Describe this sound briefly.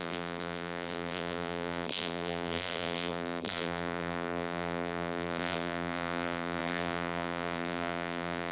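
Fast, silt-laden river rushing steadily.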